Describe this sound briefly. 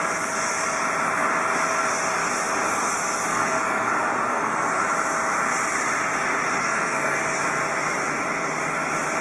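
Boeing 777-200ER's twin jet engines at low taxi power as the airliner rolls past close by: a steady rushing whine with a high tone held throughout.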